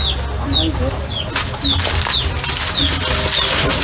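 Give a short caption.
A poultry chick peeping.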